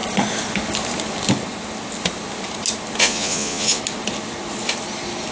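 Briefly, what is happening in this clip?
Scattered small sharp clicks and taps of a screwdriver and plastic parts as the antenna screw is taken out of a cordless phone handset and its circuit board is handled, about a dozen in all.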